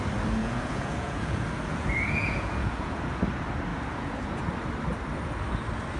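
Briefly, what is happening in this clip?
Street ambience with steady road traffic noise.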